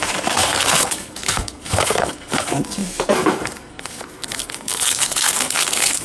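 Plastic wrapping crinkling and a trading-card pack wrapper tearing as a hobby box of football cards is unwrapped and a pack ripped open. Irregular crackles throughout, busiest in the last second and a half.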